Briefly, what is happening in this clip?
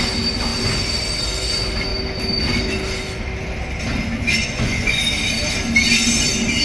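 Two coupled electric locomotives, a JR EF81 hauling an ED75, rolling slowly past with their wheels squealing in several steady high tones.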